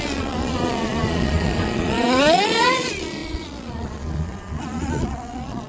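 Traxxas T-Maxx 2.5 nitro RC truck's small two-stroke glow engine running at high revs, its pitch dropping, climbing again about two and a half seconds in, then falling as the truck drives over gravel. A couple of sharp knocks near the end.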